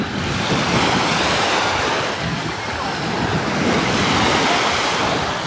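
Small sea waves breaking and washing up on a sandy shore, with wind buffeting the microphone.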